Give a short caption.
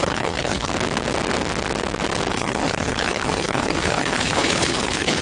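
Steady rush of wind and road noise at highway speed, heard from inside a moving car.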